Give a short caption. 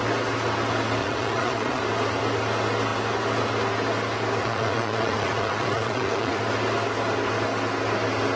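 Machinery running steadily: an unchanging low hum under an even hiss, with no breaks or strokes.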